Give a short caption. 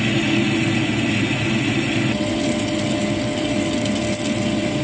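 Large centre lathe turning a 4-inch chromed hydraulic cylinder rod, running with a steady hum and scattered clicks.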